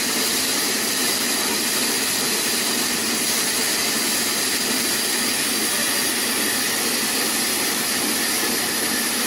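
Band sawmill running steadily with its log carriage, a constant even machine noise with no breaks or changes.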